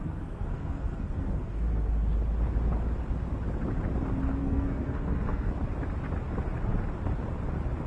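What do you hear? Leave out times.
Wind buffeting a microphone mounted outside a moving car, over the car's low road and engine rumble.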